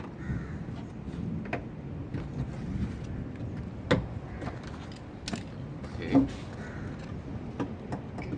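Scattered knocks and rubbing from a hand working inside a car door cavity, against the door panel and window mechanism, over a steady low rumble. The clearest knocks come about four and five and a half seconds in, with a dull thud a little after six seconds.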